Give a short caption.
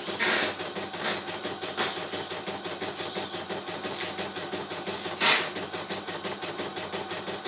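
CNY E900 computerized embroidery machine stitching a design in its hoop, its needle mechanism running in a rapid, even rhythm.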